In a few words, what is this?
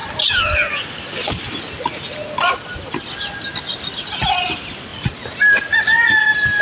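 rooster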